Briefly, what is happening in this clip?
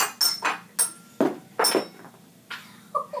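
Fork clinking against a bowl while eating.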